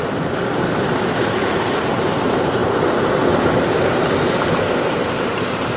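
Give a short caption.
Airbus A319-115's CFM56 turbofan engines at takeoff power as the jet climbs away.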